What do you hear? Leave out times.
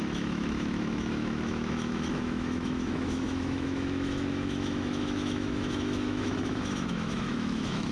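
Briggs & Stratton LO206 single-cylinder four-stroke kart engine running at racing speed.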